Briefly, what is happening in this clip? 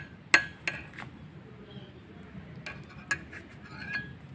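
A metal spoon clinking against a ceramic mug while stirring a drink.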